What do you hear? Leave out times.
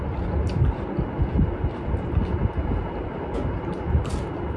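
Close-miked eating sounds: chewing and mouth clicks as a person eats rice by hand, heard as scattered short clicks over a low steady rumble.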